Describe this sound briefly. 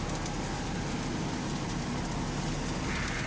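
Industrial hot-air popcorn popper running: a steady drone from its motor and blower.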